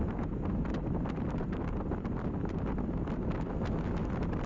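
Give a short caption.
Wind buffeting a phone microphone held at the window of a moving vehicle: a loud, steady rush with constant crackling.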